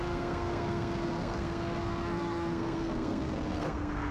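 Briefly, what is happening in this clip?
BMW M1000RR's inline-four running through a full titanium SC-Project exhaust while being ridden, under heavy wind rush on the microphone.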